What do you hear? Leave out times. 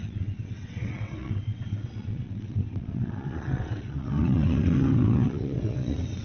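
A column of heavy cruiser motorcycles riding past one after another at low speed, their engines rumbling, swelling five or so times as individual bikes pass close.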